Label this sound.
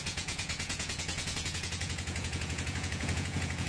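sawmill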